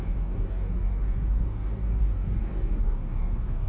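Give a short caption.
Car driving at a steady pace: a continuous low rumble of engine, tyre and road noise with no change in pitch or level.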